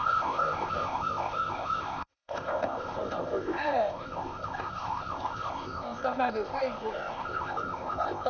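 Siren yelping, its pitch swinging up and down about three times a second, with lower sweeping tones beneath it. The sound cuts out completely for a moment about two seconds in.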